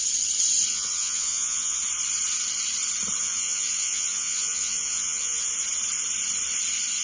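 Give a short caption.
Iwata CM-SB airbrush spraying paint: a steady hiss of air through the brush.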